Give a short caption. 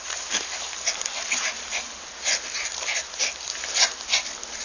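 Small dogs scuffling about in dry grass on a dirt track: a scatter of faint rustles and crackles.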